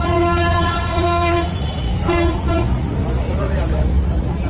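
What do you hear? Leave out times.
A vehicle horn honking.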